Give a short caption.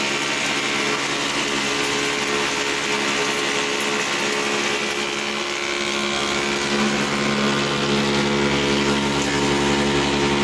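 Woodmaster planer/moulder running steadily as a pine board feeds through, its cutters machining a crown moulding profile over a steady motor hum.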